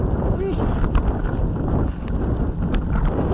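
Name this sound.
wind noise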